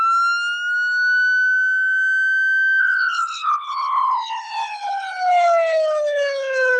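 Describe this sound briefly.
Police car siren wailing in slow cycles.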